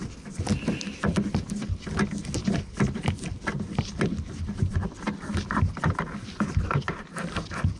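Irregular small clicks and knocks of a metal T27 Torx key working a bolt down in a plastic door-card recess, several a second, as the bolt is turned and tightened by hand.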